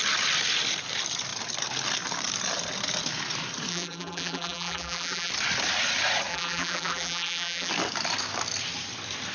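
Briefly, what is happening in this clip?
Two Hot Wheels die-cast cars rolling down a gravity race track, their small wheels giving a steady rushing rattle with many little clicks, swelling and fading as they run along the course.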